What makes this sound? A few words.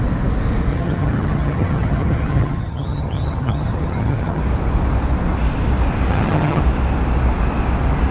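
bird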